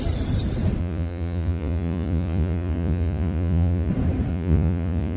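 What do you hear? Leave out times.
Camper van driving on a wet dirt track, heard from inside the cab: a steady low engine and tyre rumble.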